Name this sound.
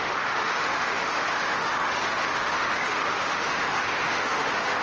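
applause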